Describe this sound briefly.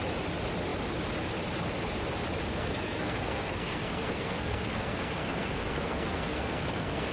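Creek water rushing out of a cave mouth and down between boulders.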